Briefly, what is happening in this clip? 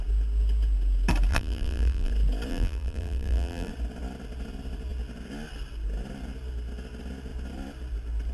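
KTM 300 two-stroke dirt bike engine revving up and down over and over while riding a rocky trail, over a heavy low rumble. A few sharp knocks.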